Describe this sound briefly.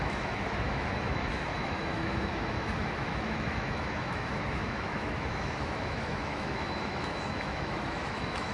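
Steady outdoor city ambience: a continuous rumble of road traffic with no distinct events.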